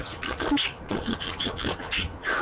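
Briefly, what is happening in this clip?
Beatboxing: a fast, uneven stream of mouth-made drum hits and clicks.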